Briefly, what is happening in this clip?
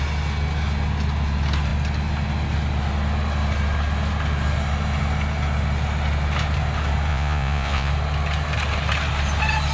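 A vehicle engine running at a steady speed.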